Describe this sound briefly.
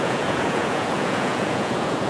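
Ocean surf washing onto a sandy beach, heard as a steady wash of noise. Wind buffets the microphone in a few short gusts.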